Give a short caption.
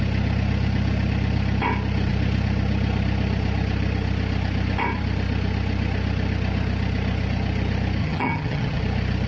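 Engine-driven hydraulic power unit of a concrete pile-pressing rig running steadily.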